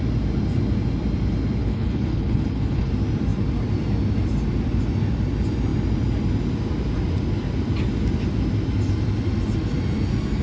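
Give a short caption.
Steady low rumble of engine and airflow noise inside the cabin of a Boeing 737-800 airliner in flight, heard from a first-class window seat.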